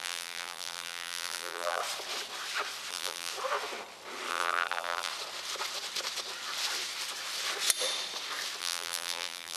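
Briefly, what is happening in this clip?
Yellow rubber-gloved hand scrubbing a porcelain urinal, rubber and scrub pad rubbing on the wet surface in quick strokes, with short squeaks now and then.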